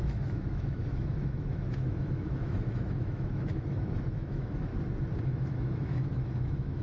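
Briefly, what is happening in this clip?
A VW Vento driving steadily on studded winter tyres: a constant low engine hum under heavy rumble from the tyres on a rough, washboard-like road surface.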